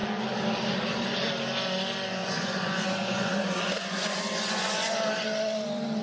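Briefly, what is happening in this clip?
A pack of junior sedan race cars at racing speed. Several engines rev up and ease off in turn, their pitches overlapping and repeatedly rising and falling as the cars go round the oval.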